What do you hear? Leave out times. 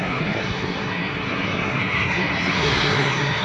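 Road traffic: motorbikes and other vehicles passing one after another, their engines swelling and fading as they go by.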